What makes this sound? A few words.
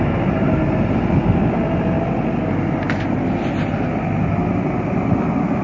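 tractor engine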